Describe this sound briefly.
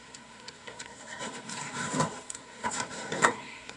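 Metal control-board bracket scraping and clicking as it is worked into place in the side of a Suburban SF-30 RV furnace, with several sharp knocks.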